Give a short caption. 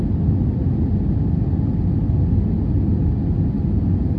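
Steady low rumble of cabin noise inside an Airbus A320 on descent: the airflow and its two IAE V2527-A5 turbofan engines, heard from a window seat over the wing.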